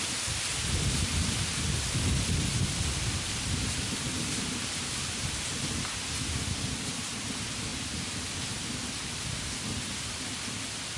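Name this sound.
rumble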